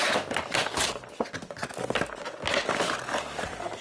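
Clear plastic blister packaging of a toy box crinkling and crackling as it is opened and handled, with several louder snaps.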